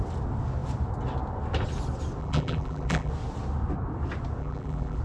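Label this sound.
clunks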